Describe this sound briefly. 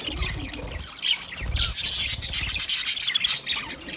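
A flock of budgerigars chattering: many overlapping quick chirps and warbles.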